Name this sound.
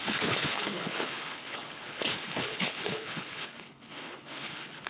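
dry leaves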